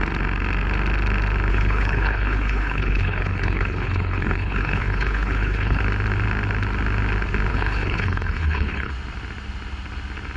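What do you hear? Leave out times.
Off-road vehicle driving along a rough dirt trail: steady engine running under the rumble of the ride over rocks and sand.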